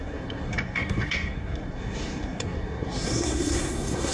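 A fork clicks twice against a plate about a second in. Near the end comes a noodle slurped into the mouth, a breathy sucking sound lasting about a second and a half.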